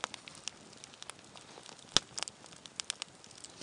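Small wood campfire crackling, with scattered sharp pops; the loudest pop comes about two seconds in.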